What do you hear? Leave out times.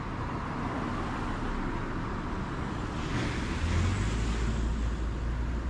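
Road traffic going by steadily, cars passing one after another.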